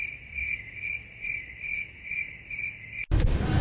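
A high, steady chirping tone that pulses about two and a half times a second, like chirping crickets. It cuts off suddenly a little over three seconds in, and a man's voice and a thump follow.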